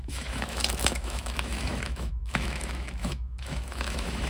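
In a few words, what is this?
slime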